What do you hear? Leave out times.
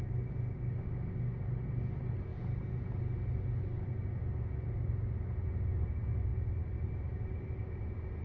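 Steady low mechanical rumble of a running motor, with a constant hum of several steady tones over it.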